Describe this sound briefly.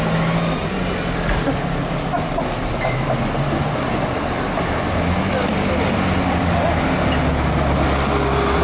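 Town street ambience: a steady low hum of cars on the road beside the pavement.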